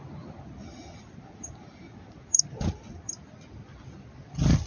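Black-capped chickadees giving three short, very high chip notes. Two brief fluttering bursts of wingbeats close to the hand come about three seconds in and near the end.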